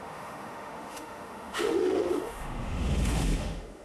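Low, steady outdoor background noise, then about two seconds in a sudden rush of noise that swells into a deep whoosh and cuts off just before the end.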